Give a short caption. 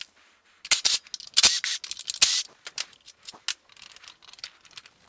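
Scattered clanks, clicks and knocks of metal and plastic parts as a power wheelchair's seat is unbolted and pulled off its base, with several short bursts of a cordless drill run in brief spurts.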